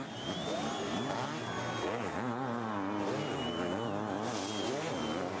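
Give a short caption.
Several racing sidecar motocross outfits' engines revving hard together, their pitch rising and falling again and again as the riders work the throttle.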